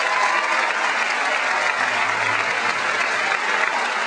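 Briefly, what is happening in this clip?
Large audience applauding steadily, with scattered voices in the crowd.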